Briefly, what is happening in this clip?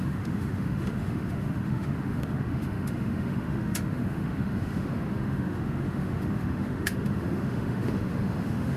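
Cabin noise of an E5 series Shinkansen pulling out of a station.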